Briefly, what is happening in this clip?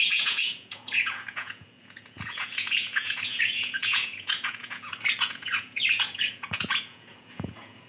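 Budgerigars warbling and chirping in fast, chattering runs.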